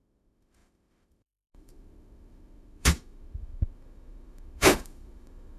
Sound effects > Objects / House appliances
sounds of watermelon meat being cut or stabbed with a knife. can work for as a bass or used for punching or kicking characters.
cut, stab, cutting, watermelon, kitchen, knife, food, slicing, slice